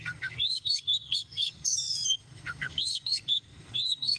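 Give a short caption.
Oriental magpie-robin singing loudly and almost without pause: a rapid stream of sharp, whistled notes and quick rising and falling phrases.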